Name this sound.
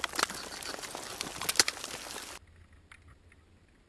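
climbing gear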